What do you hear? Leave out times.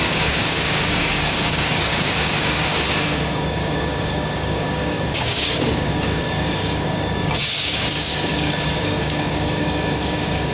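Pneumatic paste-filling machine running.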